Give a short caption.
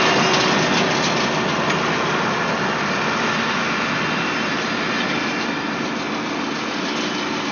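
Deutz-Fahr Agrotron 135 diesel tractor engine running steadily under load, pulling a Lely Welger RP-235 round baler as it picks up hay.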